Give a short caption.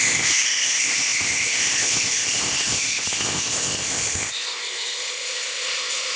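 Bosch GWS 600 angle grinder cutting through rusty steel pipe: a harsh grinding rush with the motor's whine pulled down under load.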